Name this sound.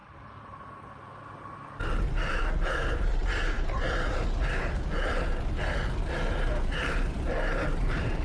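wind noise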